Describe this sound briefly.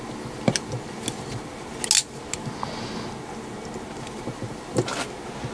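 Pliers working the steel split pins on a motorcycle foot peg assembly: a few scattered small metal clicks and clinks.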